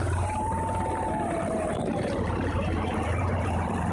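Small helicopter hovering low overhead as it comes in to land: a steady low rotor and engine hum under a broad rushing noise. A high whistling tone slides down in pitch about one and a half seconds in and fades out.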